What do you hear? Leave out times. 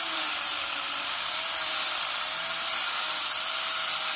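Maktec angle grinder fitted with a Bestools 12-inch chainsaw converter attachment, running at speed with its chain cutting into a log.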